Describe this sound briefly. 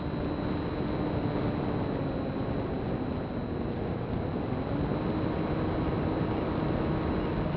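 Small electric brushless motor and slowfly propeller of an FPV foam plane running in flight, under a steady rush of wind. The motor's pitch sags.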